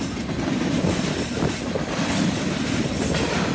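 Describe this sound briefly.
Freight train tank cars rolling past at close range: a steady rumble and rattle of steel wheels on rail, with repeated clacks of wheels crossing rail joints.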